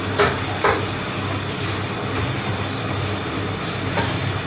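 Beef qeema simmering in a pot with a little added water, green chillies and mint, giving a soft, steady sizzle and bubbling. Two small pops come in the first second.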